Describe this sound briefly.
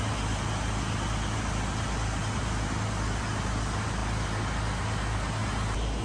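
A tour boat's engine running steadily, heard as a loud low rumble under an even rush of noise, with irregular low buffeting.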